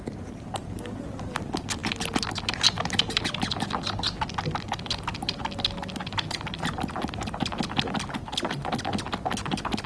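A kitten suckling at a milk bottle's nipple: a quick, irregular run of faint wet clicks and smacks, starting about one and a half seconds in.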